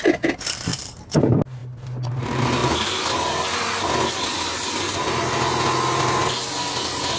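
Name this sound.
belt sander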